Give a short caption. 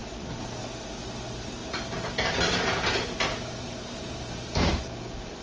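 Tabletop eating sounds: short crinkles of an aluminium-foil wrapper and sharp clicks of a plate and dishes.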